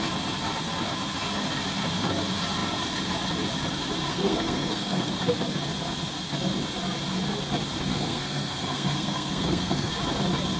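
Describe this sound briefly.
Sawmill machinery running steadily with no cut being made: a constant hiss with a faint low hum underneath.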